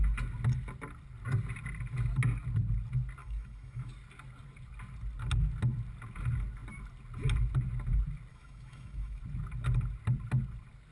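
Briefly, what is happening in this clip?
Wind buffeting the microphone and water rushing past the hull of a J/24 keelboat sailing upwind: a low rumble that swells and fades irregularly, with a few sharp knocks.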